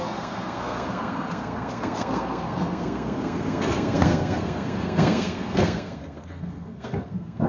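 A KTM-5 (71-605) tram heard from inside its passenger cabin: a steady rumble and hum of the running tram. Between about four and six seconds in come several loud clacks and knocks from the wheels and body. After that it is quieter, with a few sharp clicks, as the tram slows.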